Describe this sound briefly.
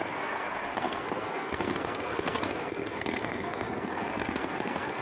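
Firecrackers and fireworks going off from a burning Ravana effigy: a dense, unbroken crackle with frequent louder bangs.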